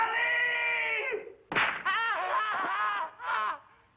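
A man screaming in pain under torture: one long held cry, then a second, wavering cry that starts with a sharp crack about two seconds in, and a short third cry near the end.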